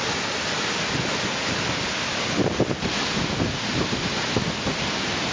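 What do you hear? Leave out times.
Loud, steady rush of a waterfall and whitewater rapids heard at close range.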